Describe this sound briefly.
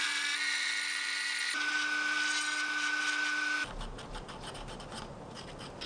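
Dremel rotary tool running with a steady whine as its cylindrical cutter grinds a cutout in clear Lexan polycarbonate.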